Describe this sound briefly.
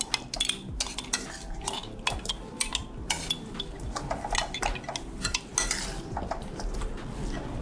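Metal spatula scraping and clinking against a stainless steel wok, knocking the metal ladle inside it, as raw chicken pieces and spice paste are stirred in the unheated pan. The clanks and scrapes come irregularly and there is no sizzling.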